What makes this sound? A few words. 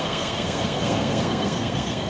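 ocean waves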